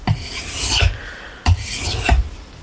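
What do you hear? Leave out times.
Knife blade being pushed across a white corundum whetstone in repeated sharpening strokes.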